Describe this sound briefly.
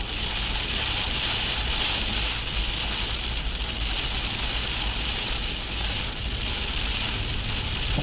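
Steady road and rain noise heard from inside a truck driving on a wet road, drops spattering the windshield.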